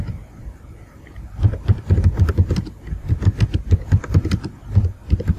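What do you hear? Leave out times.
Typing on a computer keyboard: runs of quick keystrokes with short pauses between the bursts.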